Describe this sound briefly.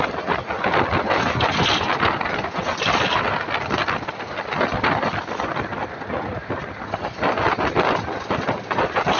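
Travel noise from inside a moving vehicle: a steady rush of road and wind noise with frequent rattles and knocks throughout.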